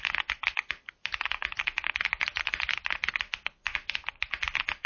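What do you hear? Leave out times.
QK65 mechanical keyboard with lubed MMD Cream linear switches on a POM plate, no case foam, and GMK keycaps, being typed on fast and continuously.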